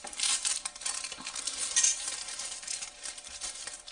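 Thin, flimsy clear plastic cover film crinkling and rustling as hands smooth and slide it flat over a diamond painting canvas, with sharper crackles about two seconds in.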